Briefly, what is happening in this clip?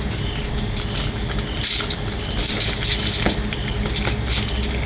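Scattered light clicks and taps of hands handling and turning an opened metal sardine tin.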